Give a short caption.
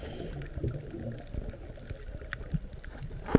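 Scuba diver's regulator breathing heard underwater through the camera housing.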